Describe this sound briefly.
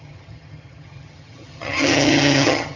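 Electric sewing machine stitching fabric in three short runs with quiet pauses between.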